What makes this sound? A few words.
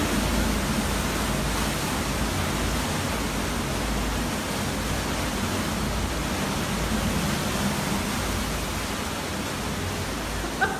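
hurricane wind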